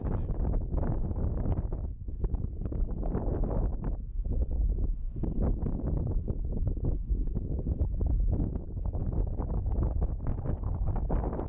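Wind buffeting the microphone: a loud, continuous low rumble that surges and dips with the gusts.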